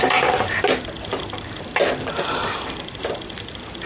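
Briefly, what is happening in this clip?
Pliers clicking and scraping against the carburetor fittings of a push-mower engine as a part is worked loose: a few sharp clicks.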